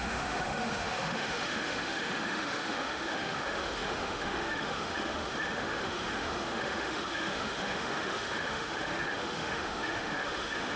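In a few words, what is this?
train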